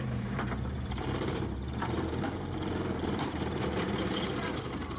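Off-road vehicle's engine idling steadily, heard from inside the cab, with a few short knocks and rattles over it.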